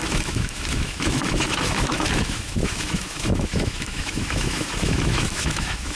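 Mountain bike descending a rough dirt forest trail: tyres rumbling over dirt and roots, with frequent knocks and rattles from the bike, and wind on the microphone.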